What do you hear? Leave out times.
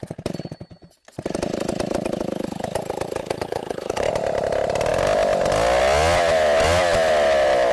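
Small two-stroke petrol engine of a handheld power auger running under load as it bores into peat soil, its revs wavering up and down.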